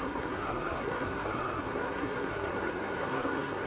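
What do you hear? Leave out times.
Supermax G-2238 engine lathe running with no cut: the spindle and headstock gearing make a steady mechanical hum and gear whine.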